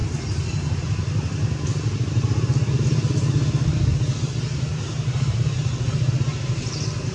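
A steady low rumble, with a few faint high chirps on top.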